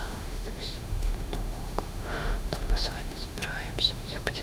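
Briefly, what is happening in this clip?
A woman whispering close to the microphone, with frequent small mouth clicks between the soft, breathy words.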